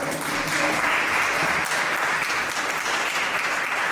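Applause from a small group of onlookers, a steady dense patter of clapping hands.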